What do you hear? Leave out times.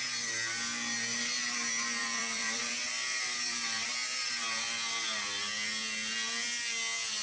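AEG 18V Fusion 5-inch brushless cordless angle grinder cutting through sheet steel with a thin cut-off disc: a steady loud grinding hiss, the motor's whine sagging and wavering as it is loaded.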